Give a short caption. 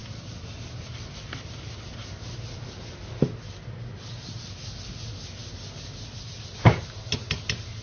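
Steady scratchy rubbing or scraping during work on an air-conditioner control board.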